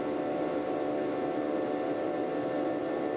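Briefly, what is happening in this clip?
Jet airliner's engines heard inside the passenger cabin during the climb after takeoff: a steady drone with several held tones.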